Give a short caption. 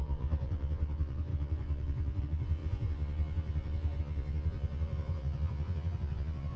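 Motorcycle engine running steadily, with a fast, even exhaust beat.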